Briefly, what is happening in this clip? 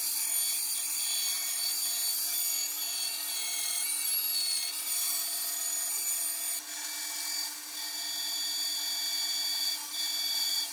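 Bandsaw running and cutting a curved line through a wooden board, with a steady high whine.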